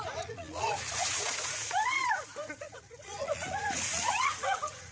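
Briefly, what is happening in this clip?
Buckets of ice water being tipped over people's heads one after another, splashing and pouring onto them and the pavement. Voices cry out over the splashing.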